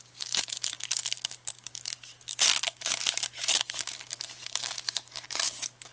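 Foil wrapper of a Pokémon Gym Challenge booster pack being torn open by hand, with irregular crackling and crinkling and the loudest bursts about halfway through and just before the end.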